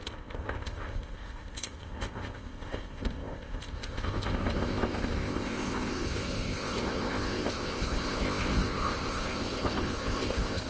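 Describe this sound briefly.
Mountain bike rolling over a dry dirt trail, picked up by a chest-mounted action camera: a few sharp knocks and clicks from the bike early on.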